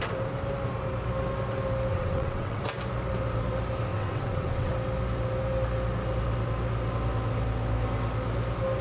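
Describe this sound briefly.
Caterpillar tracked excavator's diesel engine running steadily under load as it digs and swings.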